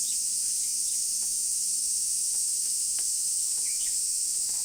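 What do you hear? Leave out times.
Dense, steady drone of cicadas in the summer trees, loud and high.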